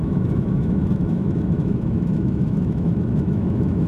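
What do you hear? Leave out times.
An Airbus A330-300's Rolls-Royce Trent 772 turbofans heard from inside the cabin, spooling up for the takeoff roll.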